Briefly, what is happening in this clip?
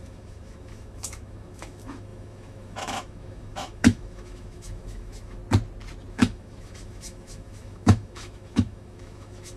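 Football trading cards being handled and flipped through a stack by hand.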